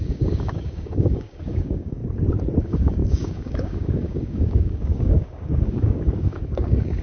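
Wind buffeting the microphone on open water, a gusty low rumble that rises and falls, with a brief faint click about three seconds in.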